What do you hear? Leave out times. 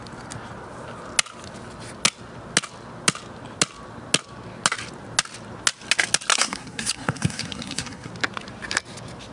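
Plastic case of a Casio fx-7700GE graphing calculator being smashed: scattered sharp cracks and knocks.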